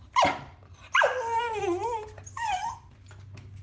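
Dog vocalising at a toy it is too scared to fetch from a tin tub: a short sharp bark about half a second in, then a longer cry with a wavering pitch, and a shorter cry near the end.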